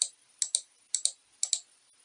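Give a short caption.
Computer mouse clicking: a couple of faint clicks early.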